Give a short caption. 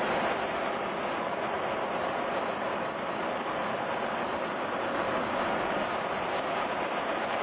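Steady roar inside the main cargo deck of a freighter aircraft in flight: engine and airflow noise, unchanging throughout.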